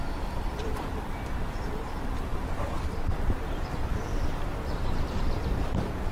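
Outdoor background noise, a steady low rumble, with a sharp click at the start and another about five and a half seconds in.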